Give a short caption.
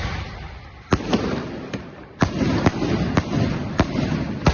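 Aerial fireworks bursting.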